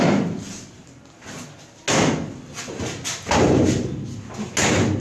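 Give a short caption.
Aluminium-framed acrylic kitchen cabinet doors being shut one after another: a series of about seven sharp thuds at uneven intervals, each with a brief fading ring.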